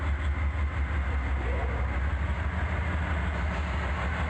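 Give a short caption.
Diesel freight trains: a double-stack intermodal train passes close with a steady rumble and wheel clatter.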